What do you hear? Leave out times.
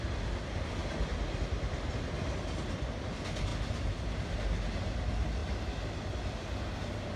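Florida East Coast Railway intermodal freight cars rolling steadily across a steel girder bridge: a continuous deep rumble with wheel clatter.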